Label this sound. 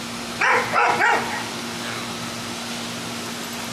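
dog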